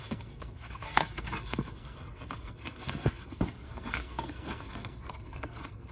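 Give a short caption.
Paper and card packaging being handled: rustling, scraping and crinkling as a printed leaflet and a card insert are turned over and unfolded, with scattered short taps and clicks.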